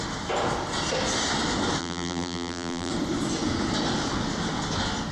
Hermankova ulica, Maribor, Slovenia - fence with vines and wind 2
this stretch, connected perpendicularly to the previous, had no vines directly attached, allowing the wind sounds to be clearer, and the adding the 'reverb' of distance to the percussive sounds coming through from the other stretch. both recordings made with contact mics.